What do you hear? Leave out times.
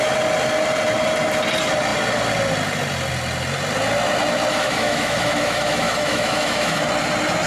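Komatsu PC78US mini excavator's diesel engine running steadily with a high whine as it digs.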